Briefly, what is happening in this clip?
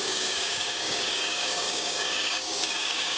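Scratching and rubbing as a pencil marks the inside of a forged steel axe eye.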